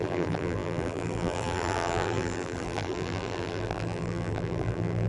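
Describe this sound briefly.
Honda motor scooter's engine running while being ridden.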